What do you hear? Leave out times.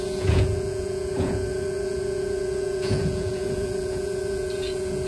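Alloyd Aergo 8 Duo rotary blister-sealing machine running.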